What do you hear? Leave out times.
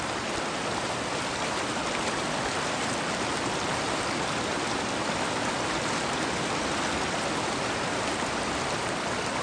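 Steady rush of a fast-flowing stream running over rocks.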